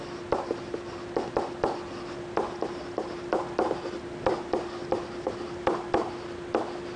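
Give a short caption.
Stylus tapping and clicking against a tablet's writing surface during handwriting.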